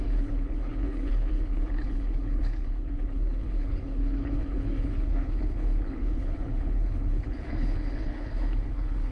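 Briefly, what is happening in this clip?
Wind rushing over the microphone of a camera on a moving bicycle, a steady low rumble with an even hum under it from the ride along the asphalt trail.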